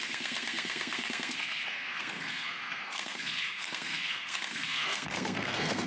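Belt-fed machine guns firing in rapid, near-continuous bursts of shots. The fire starts abruptly.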